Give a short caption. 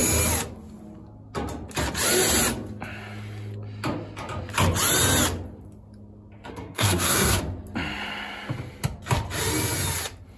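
Cordless drill/driver backing out the dryer's panel screws in about five short runs, the motor spinning up and winding down each time.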